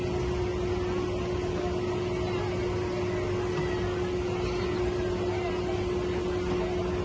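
Fairground machinery running: a steady mechanical hum with one constant tone over a wash of noise.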